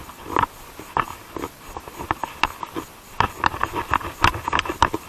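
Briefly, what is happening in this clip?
Mountain bike rattling over a rough gravel track.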